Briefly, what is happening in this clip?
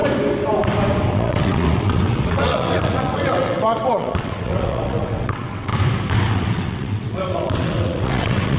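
A basketball bouncing repeatedly on an indoor gym's hard court floor during play, with players' voices calling out over it.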